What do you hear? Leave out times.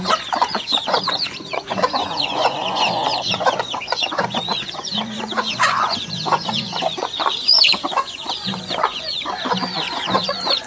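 A flock of free-range native chickens clucking continuously while they feed, mixed with dense high peeping from chicks.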